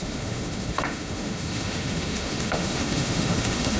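Diced plum tomatoes and sliced garlic sizzling in melted butter in a sauté pan, stirred with a wooden spoon, as the tomatoes begin to soften and give up their water. Two brief clicks come through, about a second in and just before three seconds.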